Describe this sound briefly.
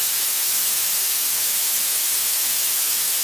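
Blue noise: a steady, unchanging hiss weighted toward the high frequencies, thin in the bass.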